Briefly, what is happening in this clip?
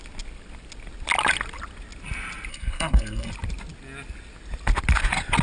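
Water splashing and sloshing around a swimmer's action camera as it moves through and breaks the surface of the spring.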